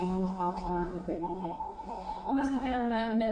Cold War Museum in the former nuclear missiles base.
Lithuania, 17 August 2016, ~11:00